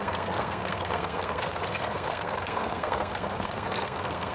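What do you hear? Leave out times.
Rain and fire ambience.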